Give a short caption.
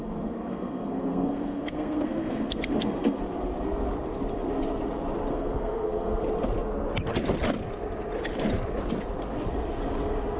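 Sondors Madmods electric bike under way, its motor whine rising steadily in pitch as it picks up speed, over tyre and wind rumble that grows louder. A few sharp clicks and knocks cut in here and there.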